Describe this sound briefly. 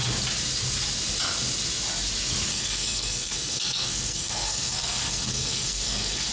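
Kitchen work with metal pans: a steady hiss under scattered clinks and knocks of pans and a spatula against pots while rice is washed and tipped into a cooking pot.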